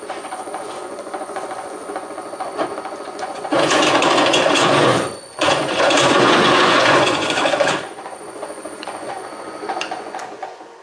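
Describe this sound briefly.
Inverter-driven column drill press running at about 380 rpm with a steady high whine.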